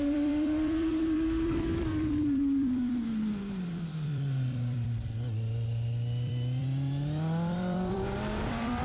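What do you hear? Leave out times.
Kawasaki Z750's inline-four engine through a full carbon aftermarket exhaust with the dB killer removed, under way on the road.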